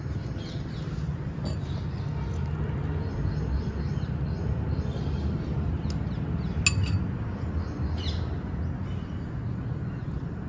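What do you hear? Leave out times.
A metal spoon clinking a few times against a small glass bowl during spoon-feeding.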